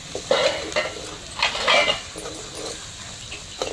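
Steel ladle stirring, scraping and clinking against a steel kadai of frying onion and chilli. There are a handful of scrapes in the first two seconds, the loudest near the middle, and one more near the end.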